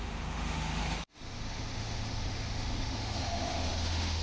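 Road traffic on a wet highway: a steady rush of tyres and engines with a low hum that grows stronger in the second half. The sound drops out for a moment about a second in.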